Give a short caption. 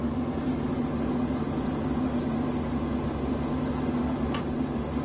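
Diesel engine of a JCB 3DX backhoe loader running steadily at an even speed, without revving.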